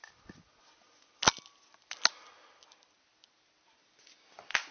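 Three sharp knocks: one about a second in, another under a second later, and a third near the end.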